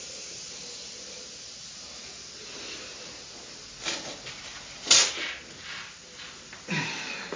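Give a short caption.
Scattered knocks and clatters of objects being handled.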